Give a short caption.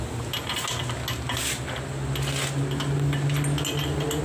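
Scattered metallic clinks and rattles of hand tools on the motorcycle's engine parts.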